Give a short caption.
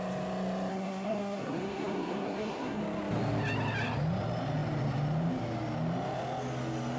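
Drag racing truck engine running hard at the strip, its note wavering up and down as it is revved.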